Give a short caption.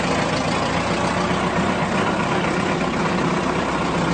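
A heavy truck engine idling steadily, with no break.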